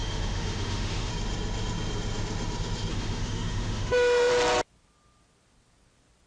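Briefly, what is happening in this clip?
Freight cars rolling past quietly.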